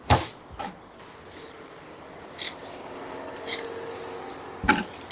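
Handling sounds at a wooden cutting board as a raw whole chicken is worked on. There is a sharp knock just after the start and a softer one after it, a few light crisp clicks in the middle, and two more sharp knocks near the end, the last the loudest.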